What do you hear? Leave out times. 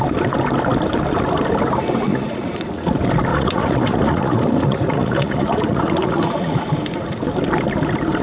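Scuba regulator breathing underwater.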